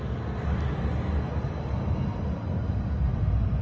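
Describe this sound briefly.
Calgary CTrain light-rail train moving past along the platform.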